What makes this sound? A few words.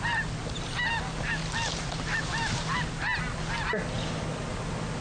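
goose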